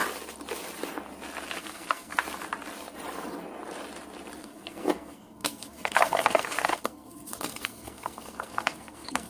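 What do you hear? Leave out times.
Dyed gym chalk blocks crushed and crumbled between fingers: many crisp, irregular crunches and crackles.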